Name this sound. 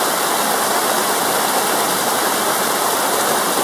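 river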